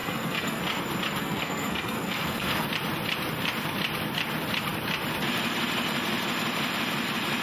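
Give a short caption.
Newspaper printing press running, a steady mechanical clatter with fast, evenly repeating clicks.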